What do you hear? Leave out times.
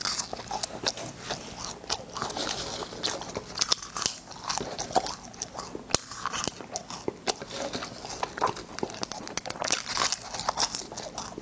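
Close-miked crunching and chewing of shell-shaped cola space candies, with many sharp crunches in quick succession as the candies break between the teeth.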